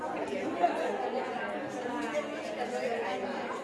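Chatter of many people talking at once: a roomful of students discussing in small groups, their voices overlapping.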